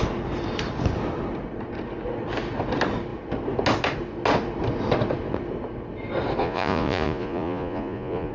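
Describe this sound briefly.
Plastic LEGO Technic parts clicking and knocking as pins, an axle and lift arms are handled and fitted together. There are several sharp clicks.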